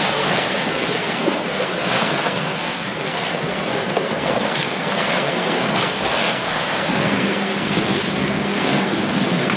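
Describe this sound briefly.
Sea water churning and rushing in a sport-fishing boat's wake, with wind on the microphone.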